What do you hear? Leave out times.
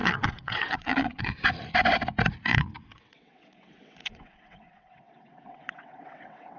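Water rushing through a canal lock, a steady hiss. After a sudden cut.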